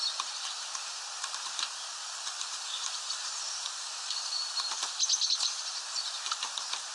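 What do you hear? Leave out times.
Great tit pecking and hammering at seed on a plastic feeder, making irregular sharp taps and clicks, with a few faint high chirps.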